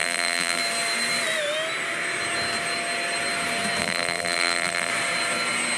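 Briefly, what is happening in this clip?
Shark Rocket stick vacuum running steadily with a high motor whine.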